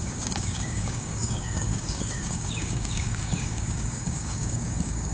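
A horse's hooves cantering on grass: soft, muffled hoofbeats. Behind them runs a steady high-pitched hum, and a few short, high, falling chirps come near the middle.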